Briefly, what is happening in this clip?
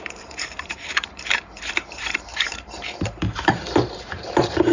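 Handling noise: an LED bulb screwed into a plastic clamp lamp's socket.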